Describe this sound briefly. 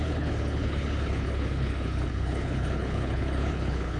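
ATV engine running steadily while riding, with a lot of wind and track noise.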